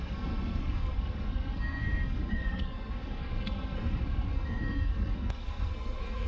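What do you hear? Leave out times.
Wind rushing over the microphone of a camera mounted on a hang glider's wing in flight.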